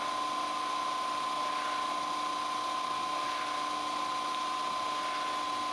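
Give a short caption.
Okuma LC20 CNC turning lathe running with its spindle and chuck turning.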